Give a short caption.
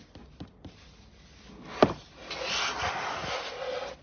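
Hands rubbing, scraping and tapping on a cardboard toy box with a clear plastic window.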